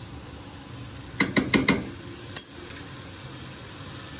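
Kitchen utensils clicking while ground black pepper is added to a wok of vegetables: four quick sharp taps about one and a half seconds in, then a single tap about a second later.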